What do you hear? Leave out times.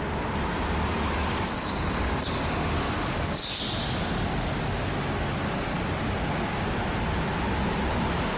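Go-kart engines running as karts lap an indoor track: a loud, constant, echoing din with a faint engine note rising and falling as karts pass.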